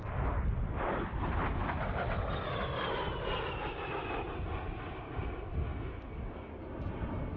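A-10 Thunderbolt II jet flying past: the steady rush of its twin turbofans, with a high whine that falls in pitch as it goes by. The sound slowly fades.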